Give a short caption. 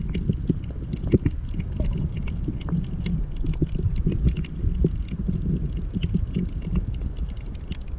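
Underwater sound through a camera housing: a steady low rumble of moving water with many scattered crackling clicks.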